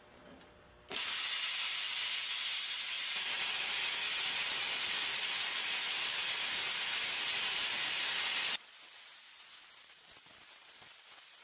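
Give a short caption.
Hypertherm Powermax 45 plasma cutter's arc hissing as it slowly cuts through 1¼-inch steel plate, at the limit of what the machine can cut.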